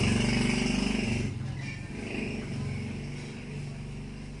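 A vehicle engine running steadily nearby, loud for the first second and a half, then dropping to a quieter, lower level.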